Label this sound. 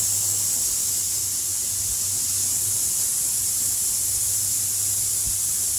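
hiss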